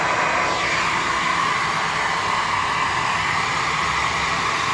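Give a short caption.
Handheld electric hair dryer running steadily, its fan blowing air in an even rushing hiss.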